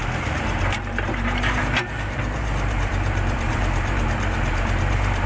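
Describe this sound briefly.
Backhoe loader's diesel engine running steadily while the backhoe digs a trench.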